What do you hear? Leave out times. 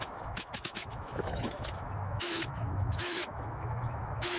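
Knocks and clatter of MDF panels being handled and set in place on the enclosure.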